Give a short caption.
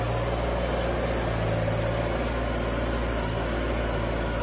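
Compact Massey Ferguson tractor engine running steadily while it pulls a chisel plow through the frozen coop floor, its pitch shifting slightly as it works.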